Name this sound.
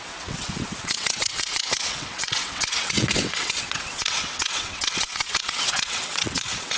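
paintball marker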